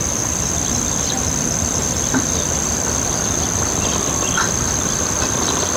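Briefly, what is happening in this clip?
Steady high-pitched insect drone over a low background rush of outdoor noise.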